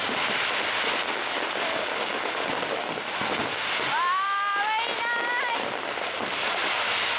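Fireworks crackling overhead: a dense, steady crackle of many small pops from crackling stars. About three and a half seconds in, a high tone rises and holds for about two seconds over the crackle.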